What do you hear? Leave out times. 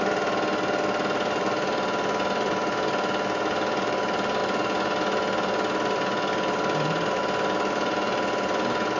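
8mm film projector running steadily: a constant mechanical motor and film-transport sound with a steady hum of several tones, unchanging throughout.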